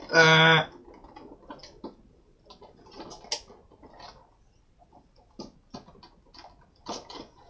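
Clear plastic parts of a Beyblade Burst Battle Tower stadium being handled and snapped together: scattered light plastic clicks and knocks. A short hummed voice sound about half a second in is the loudest thing.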